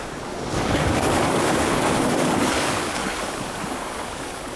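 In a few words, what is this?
sea waves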